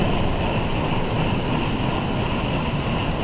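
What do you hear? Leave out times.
Steady rumble and rattle of model railway wagons rolling along the track, picked up by a tiny camera riding in one of the open mineral wagons, with a constant hiss over it.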